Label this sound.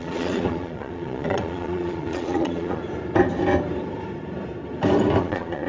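metal strike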